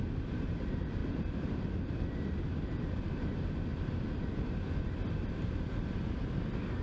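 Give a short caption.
Small motorcycle running at a steady cruising speed, with heavy wind and road noise over the microphone and a faint high whine that wavers slightly in pitch.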